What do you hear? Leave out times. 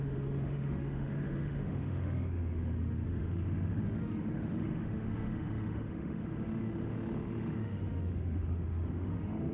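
Four-stroke engine of a 2009 Yamaha Vector snowmobile running under way.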